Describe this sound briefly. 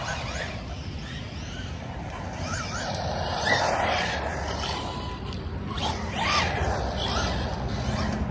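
Arrma Senton RC short course truck's electric motor whining, its pitch rising and falling again and again with bursts of throttle as the truck drives and slides on asphalt.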